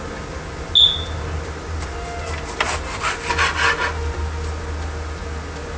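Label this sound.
knife cutting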